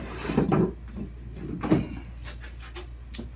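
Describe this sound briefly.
Boards being picked up and moved about: a few scattered knocks and clatters.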